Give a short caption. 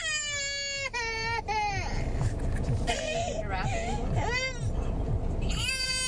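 A toddler crying in several long, high-pitched wails, inside a car cabin with a low engine and road rumble underneath.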